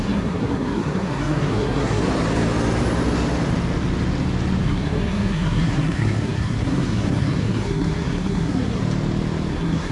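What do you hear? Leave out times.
Street traffic.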